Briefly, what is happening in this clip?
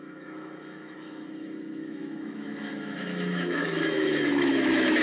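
A motor vehicle engine running.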